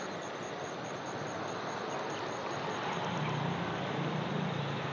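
Steady outdoor traffic noise, with a low vehicle engine hum coming in about halfway through.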